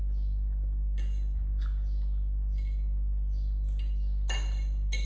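Cutlery clinking lightly against a dish while eating noodles: faint scattered taps, then a sharper ringing clink about five seconds in. A steady low electrical hum runs underneath.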